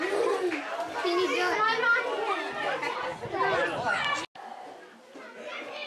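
Several children's voices playing and chattering at once. The sound cuts out abruptly for a moment about four and a half seconds in, and the voices are quieter after that.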